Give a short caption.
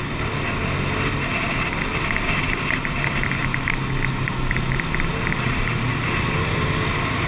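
Small motorcycle running along a road in traffic: a steady engine hum under road and wind noise on the microphone.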